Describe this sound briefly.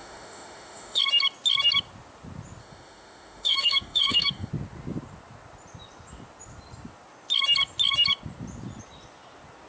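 Blue jay calling.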